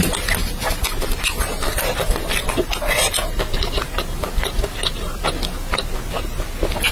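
Close-miked chewing: a person eating, with many irregular short wet clicks and crunches, several a second.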